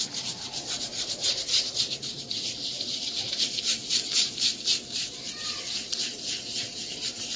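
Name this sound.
facial brush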